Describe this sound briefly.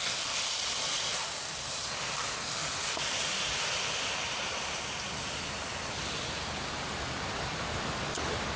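Meat sizzling as it fries in a pan on a gas camp stove, a steady hiss that jumps in level a few times, with occasional sharp clicks of tongs against the pan.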